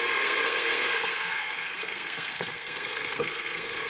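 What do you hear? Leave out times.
Go-kart engine heard from on board, its pitch repeatedly climbing as it revs up along the straights and dropping back when it lifts off into the corners. Occasional sharp knocks.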